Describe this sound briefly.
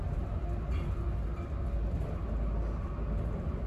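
Volvo B7TL double-decker bus heard from inside, its six-cylinder diesel and drivetrain running under way with a steady low rumble and a faint whine.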